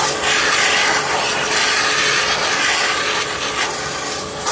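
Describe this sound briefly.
Pressure washer running, its jet hissing and spattering onto the rusty metal of a motorcycle's engine and frame, with a steady whine from the washer's motor underneath.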